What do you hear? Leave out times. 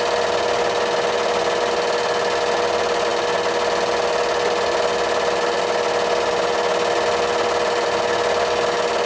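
An 8mm film projector running: a steady mechanical whir with a constant hum and hiss, unchanging throughout.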